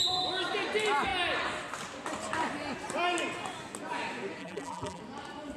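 Sounds of an indoor futsal game on a wooden gym floor: ball thumps and short shoe squeaks, with shouting voices echoing in the hall.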